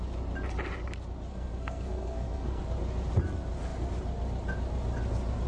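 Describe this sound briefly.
A van's engine idling steadily.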